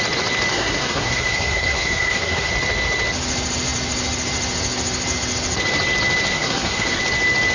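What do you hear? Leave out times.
Helicopter in flight: steady rotor and turbine noise with a constant high whine.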